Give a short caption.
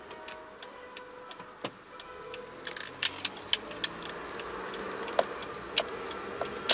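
Car driving, heard from inside the cabin: steady engine and road noise.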